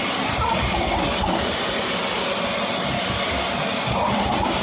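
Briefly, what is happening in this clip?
Vacuum cleaner running steadily, a constant hum with a high whine. A miniature schnauzer barks and growls at it in short bursts, several times, with a few knocks as the dog strikes the cleaner head.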